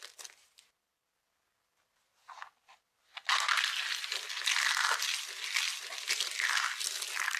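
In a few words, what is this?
soap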